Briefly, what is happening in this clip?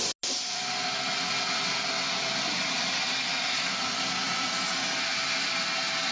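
Homemade gas turbine engine running: a steady, loud jet-like hiss with a whine of several steady tones.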